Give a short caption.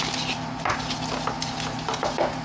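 Hands handling unboxing items on a tabletop.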